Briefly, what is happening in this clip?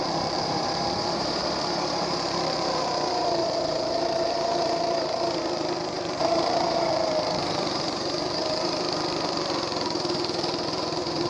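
Small engine of a motorised wagon go-kart running under load, its pitch rising and falling over and over as the throttle is worked.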